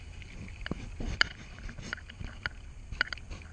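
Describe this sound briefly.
Bicycle rolling over a gravel road: tyres crunching on the gravel, with irregular clicks and rattles from the bike and camera mount over a low rumble.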